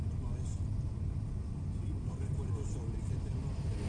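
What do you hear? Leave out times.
Steady low engine and road rumble of a car heard from inside its cabin while driving.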